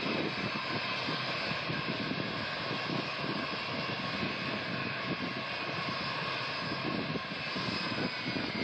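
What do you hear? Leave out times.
Turbofan engines of a Boeing 747 Dreamlifter running at taxi power.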